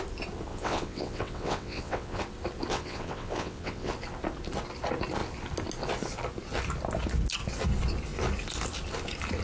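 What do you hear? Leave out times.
Close-miked eating of mulhoe, cold raw-fish soup with noodles and shredded vegetables: crunchy chewing of the vegetables and fish.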